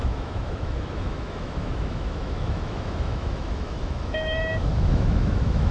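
Wind buffeting the microphone in flight under a paraglider, a steady low rumble that swells toward the end. A single short beep sounds about four seconds in.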